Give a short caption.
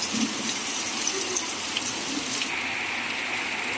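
Heavy rain pouring down in a dense, steady rushing hiss.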